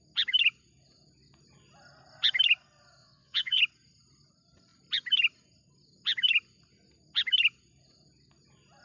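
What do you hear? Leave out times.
Sooty-headed bulbul calling vigorously.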